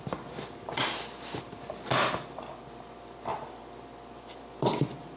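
Tableware and objects being handled on a table: a few sharp knocks and clatters with brief scraping between them, the loudest about one and a half seconds in and another sharp knock near the end.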